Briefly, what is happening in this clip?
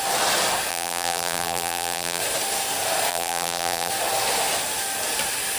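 Vacuum cleaner running steadily with a thin whine.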